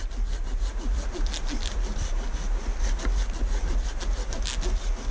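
Small hand saw cutting through a small tree with quick, steady back-and-forth strokes.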